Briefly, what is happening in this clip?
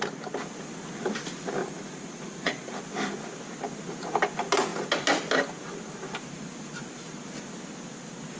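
Irregular small plastic clicks and taps as a thin steel pick, cut down from an engine oil dipstick, is worked around the pressure tabs holding an instrument cluster's circuit board onto its pins. The clicks come singly and in short runs.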